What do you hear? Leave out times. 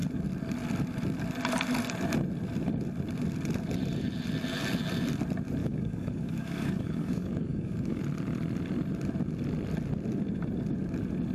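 Steady wind buffeting and road rumble on a bicycle-mounted camera's microphone while riding along a highway, with traffic alongside.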